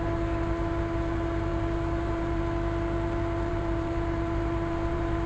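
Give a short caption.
Steady, unchanging hum made of a few fixed tones, the strongest a mid-pitched one, over faint hiss.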